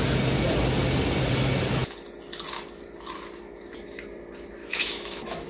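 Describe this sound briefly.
Loud, even shop noise while a wire shopping cart is pushed along the aisle.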